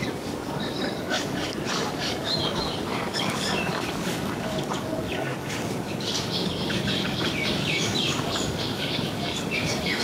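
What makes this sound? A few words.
ambience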